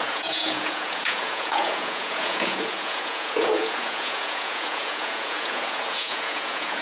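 Steady hiss of rain with a few scattered short knocks and clicks.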